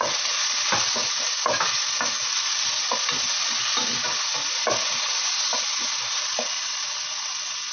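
Chopped tomato, onion and garlic sizzling in oil in a pot, with a wooden spatula scraping and knocking against the pot as it stirs. The stirring stops about six and a half seconds in, and the sizzle carries on a little quieter.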